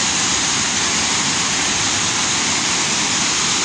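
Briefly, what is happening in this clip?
River rapids rushing over rocks: a steady, even sound of white water.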